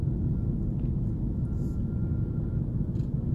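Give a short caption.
Steady low rumble of a car's engine and tyres on the road, heard from inside the cabin while driving, with a few faint clicks.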